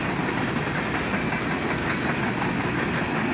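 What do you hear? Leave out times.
Coal train's gondola cars rolling past, steel wheels running on the rails.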